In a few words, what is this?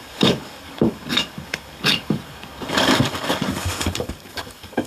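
knife on wood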